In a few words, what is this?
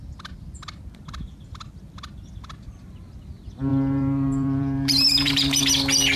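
partridge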